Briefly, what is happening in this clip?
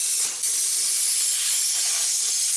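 HANDTEK Cut-40 plasma cutter cutting through a steel exhaust muffler shell: a loud, steady hiss of the air-driven arc.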